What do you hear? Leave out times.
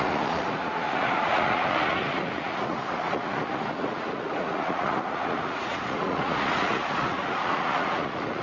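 Motorway traffic heard from a bridge above the road: lorries and cars passing below in a steady rush of tyre and engine noise that swells and fades as each vehicle goes by, with some wind on the microphone.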